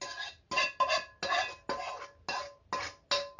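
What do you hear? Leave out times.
A utensil scrapes a metal frying pan in about ten quick strokes with a metallic ring, emptying fried chermoula into the chicken filling.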